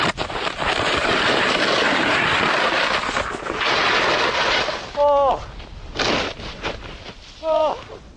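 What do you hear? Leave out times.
Snowboard sliding and carving fast through deep powder snow, with wind rushing over the camera microphone: a loud, continuous rush with a few brief dropouts.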